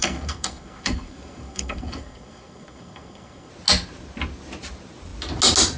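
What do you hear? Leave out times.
Scattered clicks and clunks of a long-arm quilting frame being handled, with the frame's ratchet handwheel turned to move the quilt.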